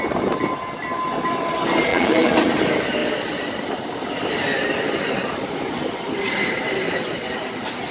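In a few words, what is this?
train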